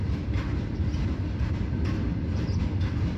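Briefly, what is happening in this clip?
Loaded freight train of open box wagons rolling past: a steady rumble of wheels on rail, with rapid irregular clicks and knocks as the wheels cross the rail joints.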